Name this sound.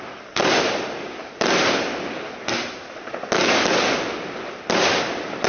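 fireworks cake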